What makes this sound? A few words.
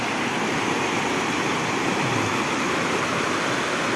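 river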